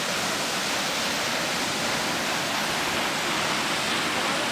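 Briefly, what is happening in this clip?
Waterfall pouring onto rocks.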